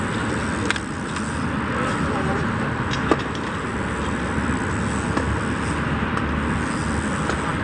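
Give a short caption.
BMX bike tyres rolling on skatepark concrete, with rattles and knocks from the bike.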